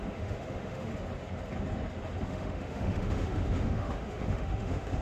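Steady low rumble and clatter of a vehicle in motion, with a louder bump at the very end.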